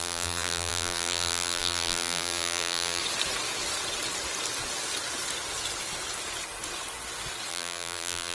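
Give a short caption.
Thin chicken fillets sizzling in hot avocado oil in a large frying pan on maximum heat, browning: a steady hiss with many fine crackles throughout.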